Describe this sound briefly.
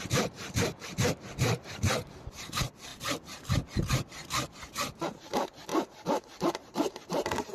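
Hand saw cutting through wood.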